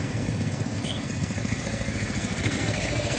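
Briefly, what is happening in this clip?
A motorcycle engine idling steadily, a constant low hum.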